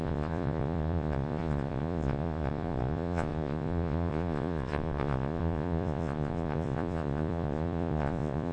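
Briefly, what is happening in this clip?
Steady cabin noise inside a Boeing 757-200 on approach, the engines and rushing air over the wing and extended flaps.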